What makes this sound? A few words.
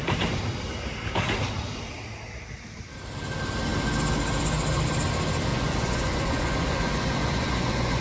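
freight train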